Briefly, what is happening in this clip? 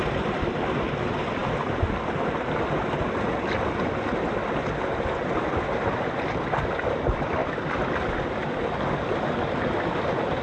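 A small mountain stream rushing and splashing over a little waterfall, a steady loud water noise close to the microphone.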